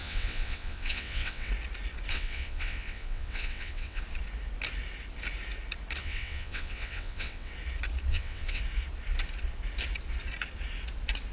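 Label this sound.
ski poles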